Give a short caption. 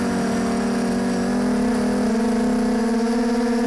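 FPV quadcopter's electric motors and propellers whining steadily, heard from on board the drone. The pitch shifts with the throttle.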